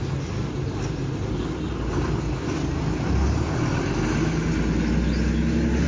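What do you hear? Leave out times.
Engine of an old Isuzu school bus as the bus pulls away from a stop and drives past.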